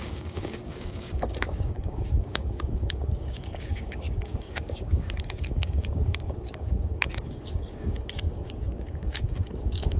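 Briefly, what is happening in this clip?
Packaging being opened and handled by hand.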